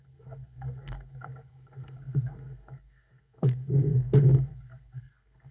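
Water slapping and sloshing against a small boat's hull close to the microphone, in uneven washes, with a louder splashing stretch about three and a half seconds in.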